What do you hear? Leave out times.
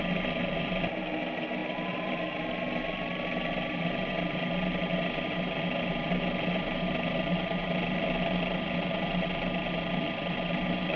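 Steady mechanical hum of a REMUS 100 autonomous underwater vehicle's propulsion motor and propeller running, picked up underwater by its hull-mounted camera.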